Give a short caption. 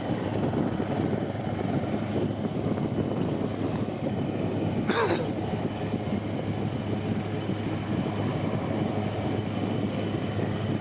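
Helicopter hovering overhead: a steady, unchanging noise of main rotor and engine.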